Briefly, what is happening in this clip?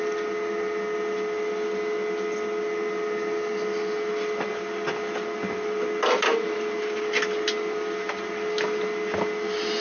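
A steady electrical hum holding one pitch.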